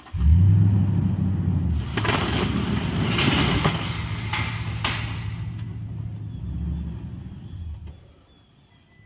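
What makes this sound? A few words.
pickup truck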